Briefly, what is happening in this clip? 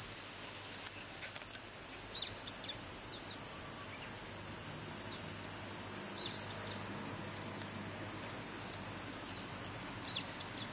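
Steady high-pitched chorus of insects, with short bird chirps scattered throughout.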